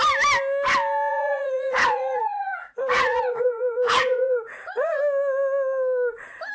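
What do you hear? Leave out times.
Small dog howling.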